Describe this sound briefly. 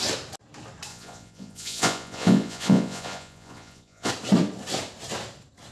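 Laundry being scrubbed by hand on a tiled floor.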